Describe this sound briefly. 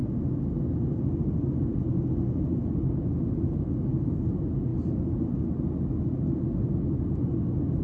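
Steady low rumble inside the cabin of a Boeing 737-800 climbing after takeoff: its CFM56-7B engines and the rushing airflow, unchanging throughout.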